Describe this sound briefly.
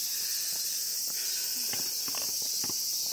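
Loud, steady chorus of cicadas: a constant high-pitched drone that does not let up, with faint footsteps on the trail underneath.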